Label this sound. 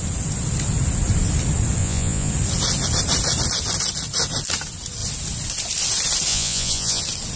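dry brush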